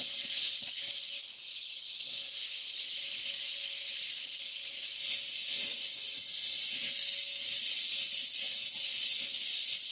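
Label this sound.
gas torch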